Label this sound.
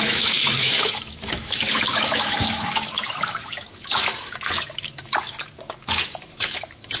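running water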